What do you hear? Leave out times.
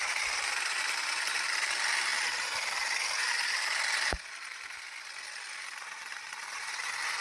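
GeoTech Olive Picker 400 EVO battery-powered olive harvester running, its red combs beating back and forth in a rapid, steady mechanical clatter.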